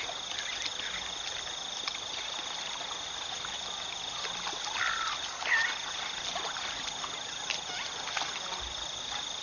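A steady high-pitched insect chorus, with two short animal calls about four and a half and five and a half seconds in.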